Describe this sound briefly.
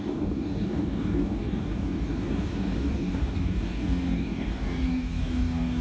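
Cabin sound of a Boeing 737-800 landing: the CFM56 jet engines and rushing air make a loud steady roar.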